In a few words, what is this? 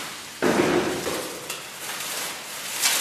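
plastic bag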